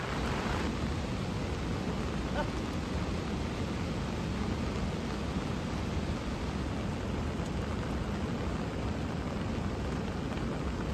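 Steady rain falling, a loud even hiss without a break.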